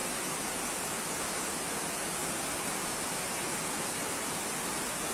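Rushing floodwater: a muddy river in spate and water pouring across the road, a steady, unbroken rush of noise.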